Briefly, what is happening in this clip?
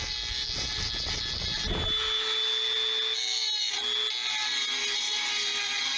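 Dremel rotary tool with a carbide burr running at high speed, a steady high whine, grinding down the high spots of a weld bead on a dirt bike engine case half.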